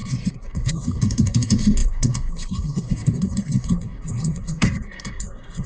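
Quick keystrokes on a computer keyboard, with one sharper, louder key strike about five seconds in.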